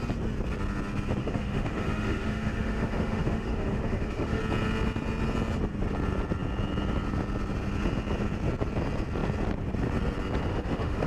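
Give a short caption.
Sport motorcycle's engine running steadily at road speed, with heavy wind rush over the camera's microphone.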